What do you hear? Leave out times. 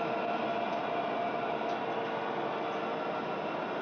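O gauge model freight train rolling slowly along metal track: a steady rumble of wheels on rail, with a steady hum through it.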